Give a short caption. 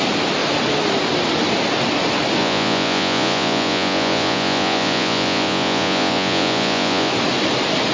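Churning, foaming wake of an aircraft carrier at speed.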